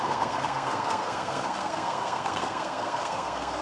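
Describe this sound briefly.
Model train running along the track.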